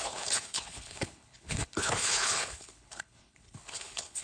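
Rustling and scraping of foam sheet and paper packing being pulled out of a cardboard box, with scattered sharp clicks and a louder rustle a little under two seconds in.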